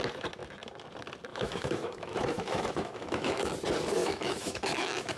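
Toy packaging being handled and moved: crinkling rustles with scattered light clicks and knocks, busiest near the end.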